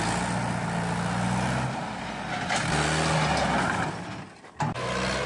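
Mahindra 575 DI tractor's four-cylinder diesel engine running hard while pulling a fully loaded sugarcane trolley, heavy enough to lift the tractor's front wheels. The engine sound changes abruptly a few times and dips briefly near the end.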